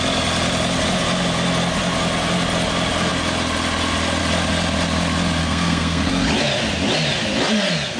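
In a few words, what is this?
motorcycle engine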